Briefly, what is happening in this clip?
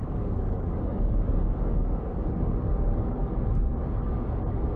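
Steady road and engine rumble heard from inside a moving car's cabin while the car speeds up.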